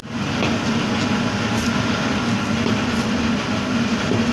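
A knife strikes the iron pan three times in sharp clicks while cutting a firm block of barfi mixture, over a steady mechanical hum.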